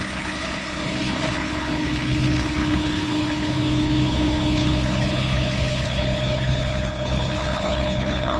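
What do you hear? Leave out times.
Radio-controlled T-Rex 800 helicopter carrying a spray tank, its main and tail rotors whining steadily in flight.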